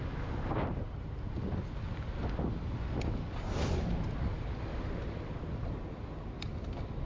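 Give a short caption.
Steady, heavy wind and road noise on the microphone of a bike camera while riding through city traffic.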